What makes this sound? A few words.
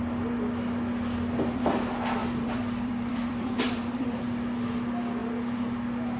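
room tone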